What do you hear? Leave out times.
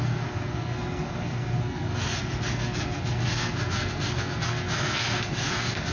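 A sponge rubbing in short, repeated strokes against a textured QuarryStone faux-stone panel, working dirty glaze into the grout lines to darken them.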